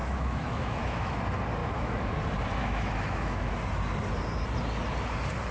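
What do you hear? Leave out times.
Steady outdoor background noise with a low rumble, such as wind buffeting a phone microphone, with no distinct events standing out.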